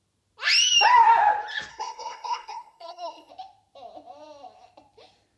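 A loud high-pitched scream about half a second in, breaking straight into a toddler's giggling laughter in short choppy bursts that grow fainter and stop about a second before the end.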